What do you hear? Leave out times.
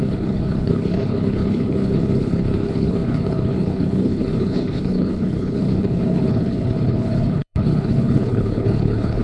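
Small boat's outboard motor running steadily at low trolling speed.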